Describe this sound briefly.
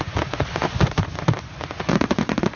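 Fireworks display shells bursting close by: sharp bangs and rapid crackling that come in several dense waves, with short lulls between them.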